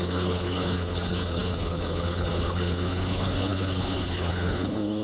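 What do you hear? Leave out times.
2016 KTM 200 XC-W's two-stroke single-cylinder engine running as the bike is ridden.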